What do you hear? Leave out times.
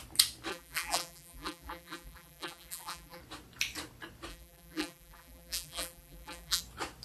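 Chewing crisp raw bell pepper: a steady run of small, sharp crunches.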